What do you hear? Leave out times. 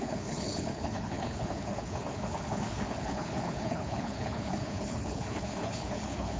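Freight train cars rolling past: a steady rumble and clatter of steel wheels on the rails.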